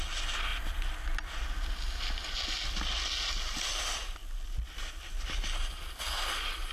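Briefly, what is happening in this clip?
Wind buffeting a pole-mounted GoPro Hero 3's microphone with a steady low rumble.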